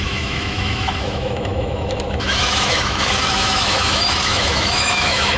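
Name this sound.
RC excavator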